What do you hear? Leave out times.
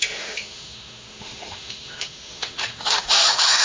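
Cordless Milwaukee Fuel impact driver tightening down a valve spring compressor to compress a new valve spring on a Gen III Hemi cylinder head.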